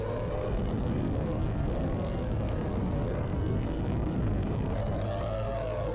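FPV quadcopter's motor whine, picked up by the camera microphone and heard through the analog video link's audio channel under heavy hiss. The whine wavers in pitch with the throttle, sinks under a rush of static through the middle as the analog signal breaks up, and comes back clearly near the end.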